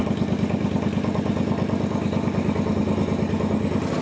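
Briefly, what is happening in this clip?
Triumph America parallel-twin motorcycle engine idling steadily.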